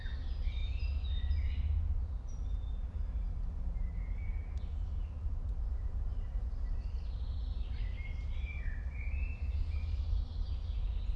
15:39 Berlin, Königsheide, Teich - pond ambience